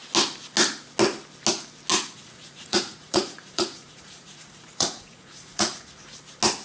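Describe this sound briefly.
A toddler's plastic fork banged over and over on a high-chair tray.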